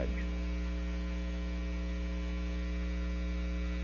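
Low, steady electrical mains hum running through the audio feed, with a brief clipped snatch of voice at the very start.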